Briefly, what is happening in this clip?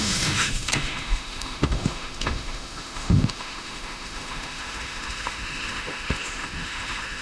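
Small waves lapping and splashing against a fishing boat.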